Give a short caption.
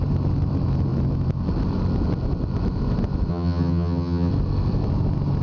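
Motorcycle engine running at low road speed, with tyre noise on a wet road.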